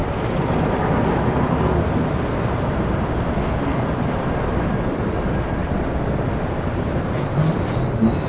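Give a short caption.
Steady city-street background noise: a dense, even low rumble with no distinct events standing out.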